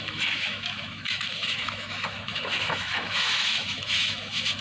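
A sheet of paper being folded in half and its crease pressed flat by hand: rustling and scraping, with a sharp crackle about a second in and a longer sliding rasp past the middle. A low steady hum runs underneath.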